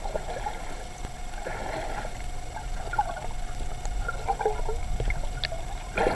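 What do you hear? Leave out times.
Muffled underwater sound of swimmers moving through the sea, heard from a submerged action camera.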